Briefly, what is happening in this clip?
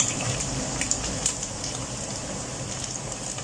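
Flying fish deep-frying in a wok of hot oil, being fried until crisp.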